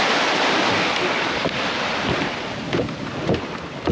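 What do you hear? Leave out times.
Sea waves washing, with wind on the microphone.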